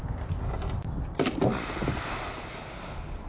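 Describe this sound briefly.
Low rumble of wind and handling noise on the microphone.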